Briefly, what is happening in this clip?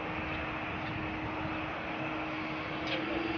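Rolls-Royce Trent 1000 turbofans of a Boeing 787-8 running at low taxi thrust, heard as a steady hum with one held tone.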